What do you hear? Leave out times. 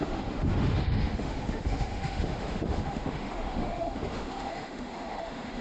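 Mountain bike running fast down a muddy dirt trail: tyres on wet dirt and a constant clatter and rattle of the bike over bumps, with wind buffeting the camera's microphone.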